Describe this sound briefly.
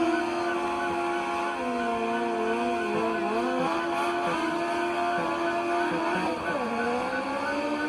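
A car doing a burnout: its engine held at high, steady revs over the hiss of spinning tyres.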